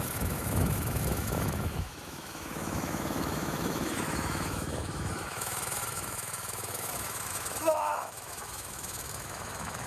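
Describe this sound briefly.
A small engine runs continuously under a ridden vehicle.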